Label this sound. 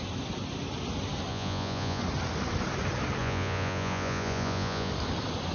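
flowing water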